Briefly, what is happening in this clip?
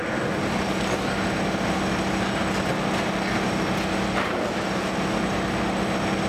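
Tracked demolition excavator running steadily with a constant engine hum while its grab pulls apart a brick office block, with a couple of sharp knocks of breaking and falling debris.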